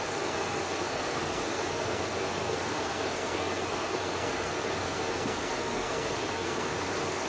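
Air conditioner running: a loud, steady, unchanging noise with a low hum under it.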